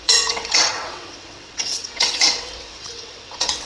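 Steel ladle clinking against a stainless-steel pot of dal as it is stirred: several sharp metallic clinks, the loudest about a third of a second in with a brief ring.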